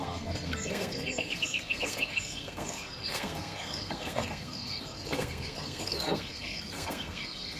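Many caged small songbirds chirping without pause: a stream of short, high, falling chirps, with a fast trill about a second in and brief wing flutters now and then.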